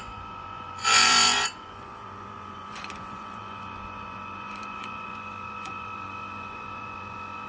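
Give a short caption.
Oregon Jolly electric chain grinder running with a steady motor hum and whine.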